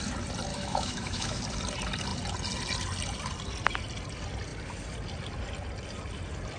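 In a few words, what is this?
backhoe loader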